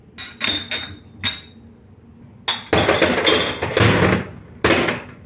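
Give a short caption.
Drinking glasses and ceramic mugs clinking and knocking together as they are lifted off and set down on a cabinet shelf, in many separate sharp clinks.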